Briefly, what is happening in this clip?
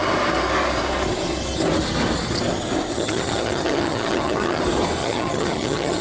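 Handheld butane kitchen torch running with a steady rushing flame, melting and searing sliced cheese on top of fried rice in a pan.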